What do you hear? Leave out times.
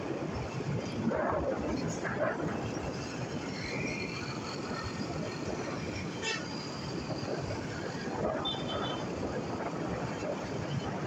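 Steady noise of a motorcycle ride through city traffic: wind rushing over the microphone, with the motorcycle's engine and passing vehicles underneath.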